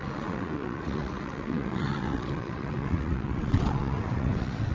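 Inline skate wheels rolling over wet asphalt with a steady hiss and rumble, wind buffeting the microphone, and a single click a little past halfway.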